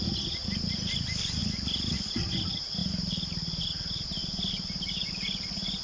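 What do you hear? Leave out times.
A mating pair of leopards growling low and repeatedly.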